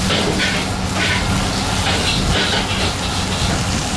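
Smash-burger beef patty sizzling on a flat-top griddle over a steady low hum. Several short, bright shakes of a seasoning shaker come through as the patty is seasoned.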